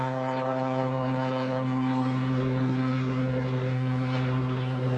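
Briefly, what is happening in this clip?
Single-engine floatplane's piston engine and propeller on its takeoff run across the water.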